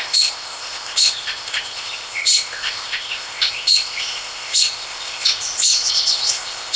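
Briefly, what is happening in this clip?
Tropical rainforest ambience.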